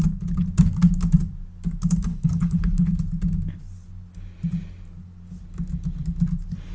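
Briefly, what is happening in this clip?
Typing on a computer keyboard.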